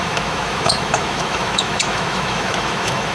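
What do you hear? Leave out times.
Scattered small clicks and taps of a precision screwdriver working the tiny screws out of a Redmi Note 5's frame one by one.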